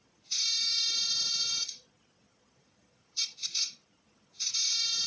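NE555 astable oscillator beeping through a small loudspeaker as a continuity tester: a steady high-pitched tone for about a second and a half, three short beeps, then the steady tone again near the end. The tone sounds whenever the test leads close the circuit through the wire, showing it has continuity and is in good condition.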